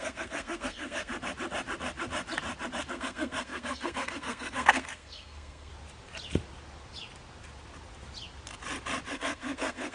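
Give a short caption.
Silky GomBoy folding pruning saw cutting through a dry fallen branch, in quick, even back-and-forth strokes. The sawing comes in three bouts with two short pauses between them.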